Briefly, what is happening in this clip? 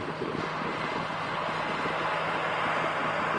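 A John Deere 8285R tractor's 9-litre diesel engine working under load as it pulls a 714 mulch tiller through corn stalks. The steady engine note grows louder as the tractor comes closer, and it stays loud as it passes close by.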